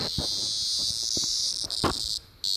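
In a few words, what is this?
cicada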